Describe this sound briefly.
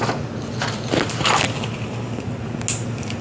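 Paper sheets being handled and shuffled on a table, with a few sharp clicks and taps of marker pens being picked up and set down.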